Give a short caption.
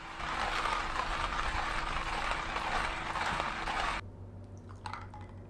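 Stainless-steel hand coffee grinder being cranked.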